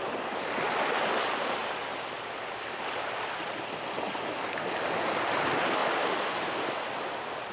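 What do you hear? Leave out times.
Small surf waves washing up a sandy beach.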